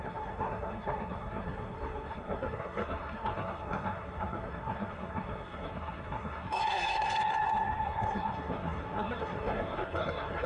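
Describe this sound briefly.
BR Standard Class 4 tank locomotive 80104 working a train, its steady exhaust and running noise heard throughout.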